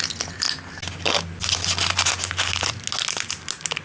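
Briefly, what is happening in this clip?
Plastic zip bags and small plastic tubs crinkling and clicking as they are handled. Hard hamster treats tap against a metal spoon and the plastic as they are scooped in. The sound comes in bursts of crackles and taps, with short quieter pauses.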